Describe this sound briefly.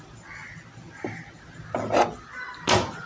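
Small aluminium trigger parts handled by hand while a short piece of drill bit is pushed into the plate. There are light clicks.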